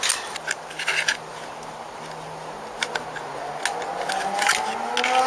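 Sharp clicks and knocks of plastic dishwasher parts and a screwdriver being handled and unclipped, a few scattered strikes. A faint hum rises in pitch through the second half.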